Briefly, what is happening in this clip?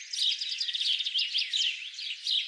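Many small birds chirping and twittering in a dense, continuous chorus.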